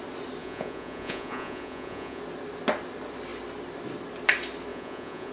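A spatula scooping chocolate frosting from a bowl onto a sheet cake, giving a few light, sharp clicks and taps, the loudest about three seconds in and again near the end, over a faint steady hum.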